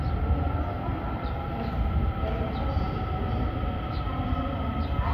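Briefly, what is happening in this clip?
Electric passenger train rolling past under overhead wires, a steady low rumble with a steady motor whine, growing slightly louder, and light regular ticking from the wheels and track.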